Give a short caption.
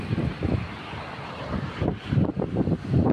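Wind buffeting the microphone of a camera on a moving vehicle, mixed with steady road and engine noise.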